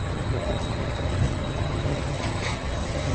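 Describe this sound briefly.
Low, steady mechanical rumble of a moving Ferris wheel, heard from inside a gondola near the bottom of its turn.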